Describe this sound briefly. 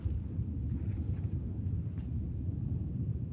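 A loud, steady low rumble.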